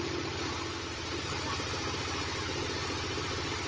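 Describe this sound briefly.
Engine of a homemade sawmill bandsaw running steadily at idle while the log is positioned, with no cut underway.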